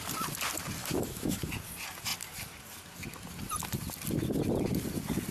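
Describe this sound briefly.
Pocket beagles giving short play vocalizations as they wrestle.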